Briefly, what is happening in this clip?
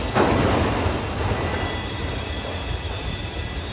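Freight train of autorack cars rolling past with a low rumble.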